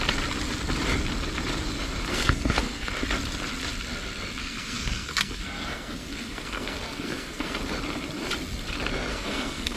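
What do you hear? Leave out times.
Mountain bike descending a rough dirt trail: a steady rushing of tyre and air noise with rattling, and several sharp knocks as the bike hits bumps and rocks.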